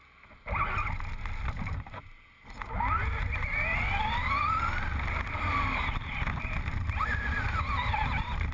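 Nitro RC car's small glow engine starting up about half a second in, then revving up and down as the car drives over gravel, its pitch rising and falling with the throttle.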